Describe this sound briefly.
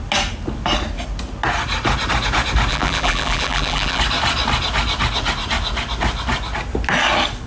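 Kitchen knife rapidly chopping soft roasted bell pepper on a wooden cutting board: a quick, steady run of blade taps on the wood.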